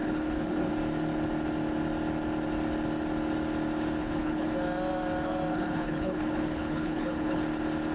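Loud, steady machine drone with a constant low hum that does not change.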